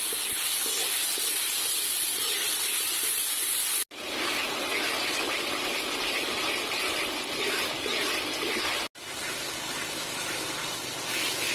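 Sugary chili-tomato sauce sizzling and bubbling in oil in a hot wok as it is stirred and cooks down to a thick glaze. The sound breaks off for an instant twice, and it is louder and brighter before the first break.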